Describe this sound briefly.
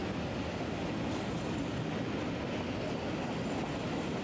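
Class 47 diesel locomotive's engine running as it passes hauling a freight train, giving way to the steady rumble and clatter of a long rake of covered wagons rolling over the rail joints.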